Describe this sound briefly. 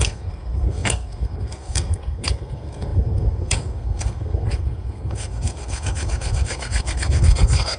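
A knife carving a green wooden stick. There are scattered scrapes and clicks.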